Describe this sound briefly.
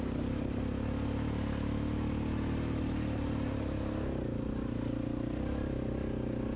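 ATV engine running steadily while riding, its pitch shifting a few times as the throttle changes.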